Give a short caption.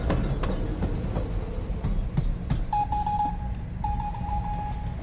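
Diesel-hauled passenger train running by with a steady low engine rumble and wheel clicks over the rail joints.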